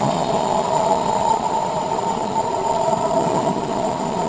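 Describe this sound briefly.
HO-scale model diesel locomotives with sound decoders rolling past, giving a steady diesel engine drone from their small onboard speakers.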